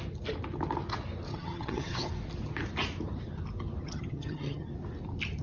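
Biting into boiled corn on the cob and chewing it close to the microphone: a few sharp kernel crunches in the first three seconds, then quieter chewing.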